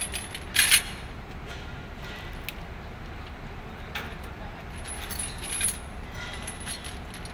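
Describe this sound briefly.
Scattered light clinks and taps.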